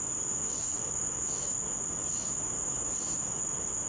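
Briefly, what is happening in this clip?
A night chorus of crickets.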